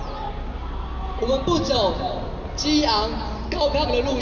Jinan Road, Legislature - speech
Protest party, A young soldier deaths, Zoom H4n+ Soundman OKM II
中正區 (Zhongzheng), 台北市 (Taipei City), 中華民國, 20 July 2013, 18:25